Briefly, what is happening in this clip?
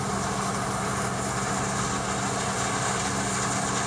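Massey-Ferguson 8570 rotary combine running steadily while harvesting corn: the engine's even drone under the whir of the threshing rotor and straw chopper.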